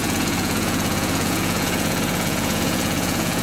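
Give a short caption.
Two-wheel walking tractor's single-cylinder diesel engine running steadily.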